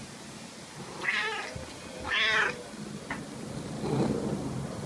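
Domestic cat meowing twice, about a second apart, the second meow louder, followed by a quieter, lower sound near four seconds in.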